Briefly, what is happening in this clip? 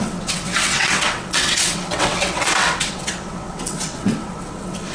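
Scattered clicks, taps and light rustles of thin wood veneer pieces and small hand tools being handled on a workbench, some in quick clusters, over a faint steady hum.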